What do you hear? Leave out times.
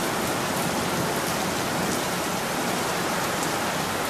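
Steady rain falling: an even, unchanging hiss of many drops.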